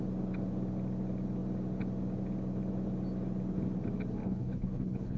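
Single-engine Beechcraft Bonanza's piston engine and propeller heard from inside the cockpit: a steady low drone, with a few faint ticks.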